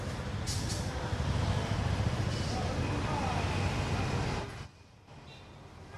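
Road traffic noise with a loud, low engine rumble that drops away suddenly about four and a half seconds in.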